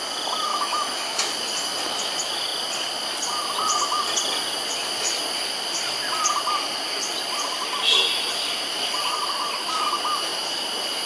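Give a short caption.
Steady high insect drone.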